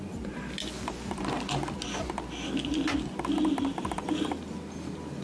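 Light clicks and quick ticking of a small toy car being handled against a tabletop, with a few sharper taps.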